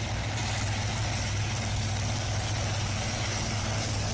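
Drag racing car's engine running steadily and very loud at the start line of a drag strip, a constant deep drone with a dense hiss above it.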